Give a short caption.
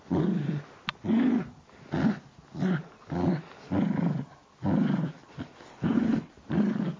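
Dachshund growling in play while tugging at a plush toy.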